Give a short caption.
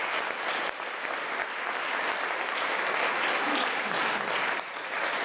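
Audience applauding: dense, steady clapping from a concert hall crowd that keeps going without a break.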